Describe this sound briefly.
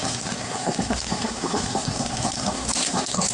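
Masala noodles bubbling and sizzling in an iron wok, with two loud bouts of dense crackling sizzle.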